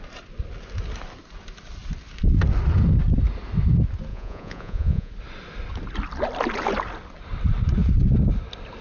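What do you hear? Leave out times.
Canoe being paddled across a pond: irregular paddle strokes splashing and dripping, with occasional knocks against the hull.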